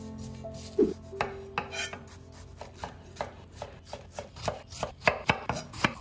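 Chef's knife chopping tomatoes on a wooden cutting board: a run of sharp strikes that come faster and louder toward the end. A single loud knock about a second in, as cling film is pulled off a steel bowl.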